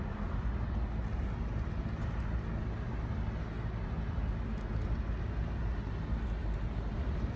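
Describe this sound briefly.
Steady road and engine noise of a moving car heard from inside the cabin, dominated by a deep, even rumble.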